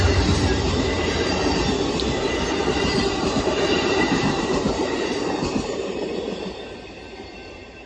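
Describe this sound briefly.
Amtrak Texas Eagle passenger train passing a grade crossing.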